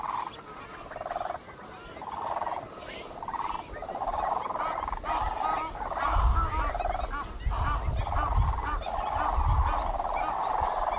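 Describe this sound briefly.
Many waterbirds calling together across a wetland pan, with short overlapping calls one after another.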